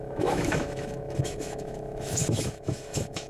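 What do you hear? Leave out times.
Knocks, taps and clatter of a person moving about and handling gear in a small wooden boat.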